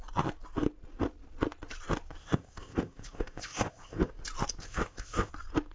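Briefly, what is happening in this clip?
Hard ice chunks being bitten and chewed close to a clip-on microphone: a dense run of sharp, crackling crunches that keeps going.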